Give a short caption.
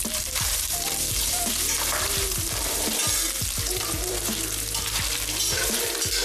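Pork filling frying and sizzling in a pan while it is stirred, the utensil clicking and scraping against the pan again and again.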